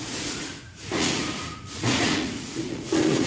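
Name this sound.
plastic bag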